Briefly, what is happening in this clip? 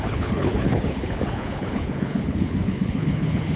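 Wind rumbling on the microphone over a low steady hum.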